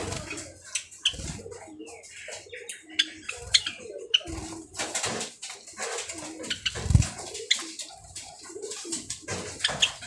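Java sparrows calling: short high chirps over lower warbling notes, with a few soft thumps and wing flutters as the birds hop about the cage.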